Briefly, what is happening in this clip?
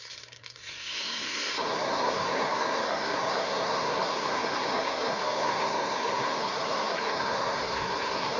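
Vintage Wear-Ever Popcorn Pumper electric hot air popper running: its blower motor gives a steady whirring hum with a high whine.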